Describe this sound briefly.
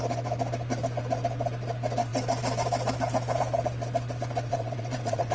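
Scratch-off lottery ticket being scratched, rapid short scraping strokes across the card's coating.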